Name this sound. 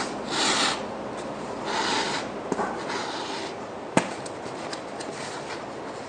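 yarn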